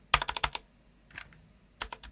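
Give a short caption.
Stock Eyooso K-620 mechanical keyboard with Outemu Red linear switches and stock PBT keycaps, typed on in fast bursts of key clacks broken by brief pauses.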